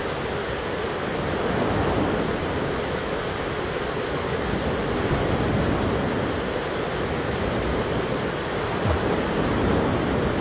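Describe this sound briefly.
Thunderstorm ambience for sleep.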